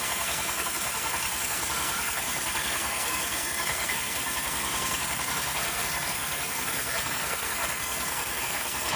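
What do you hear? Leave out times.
Homemade bandsaw mill running steadily while its blade saws lengthwise through a teak log: a continuous machine drone with the noise of the cut over it.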